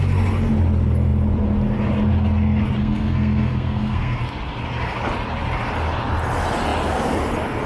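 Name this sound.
vehicle engine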